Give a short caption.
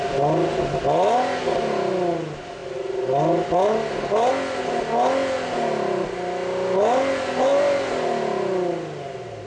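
2009 Infiniti FX35's 3.5-litre VQ35HR V6 heard at its dual exhaust tips.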